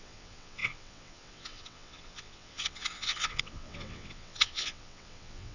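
Sharp clicks and rattles from the underwater camera rig and jig being knocked as a fish comes at the lure: a dense cluster about two and a half to three and a half seconds in and another about four and a half seconds in, with a soft low rumble beneath. A steady hiss of water and camera noise runs throughout.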